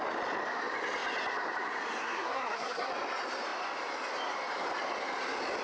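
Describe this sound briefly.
A freight train of double-stacked intermodal container cars rolling past close by at a steady speed, its wheels clattering continuously over the rails.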